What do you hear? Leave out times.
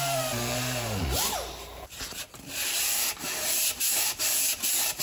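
Sandpaper rubbed by hand over the cured resin and fiberglass of a surfboard rail near the fin box, in back-and-forth strokes.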